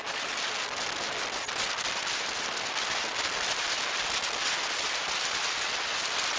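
Wind buffeting the microphone on the open deck of a moving ferry: a steady rough rush of noise with dense crackling.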